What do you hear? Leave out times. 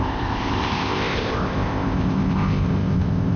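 Road traffic going by.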